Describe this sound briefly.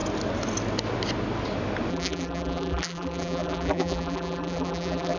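Nylon monofilament fishing line being handled off its spool and snipped with scissors: a few small clicks and ticks.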